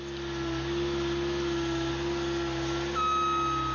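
Skid loader engine running, getting louder over the first second. About three seconds in, its backup alarm starts beeping with a steady high tone as the machine reverses.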